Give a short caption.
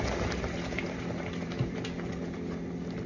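Thick peanut-butter fudge mixture bubbling and sizzling in an aluminium pot on the stove, stirred with a silicone spatula.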